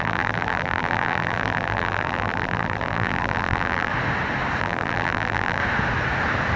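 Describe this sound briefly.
Steady hiss and rumble of distant road traffic and wind, with no horn or distinct train sound yet.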